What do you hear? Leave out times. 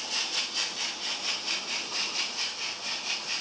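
HO-scale model train running.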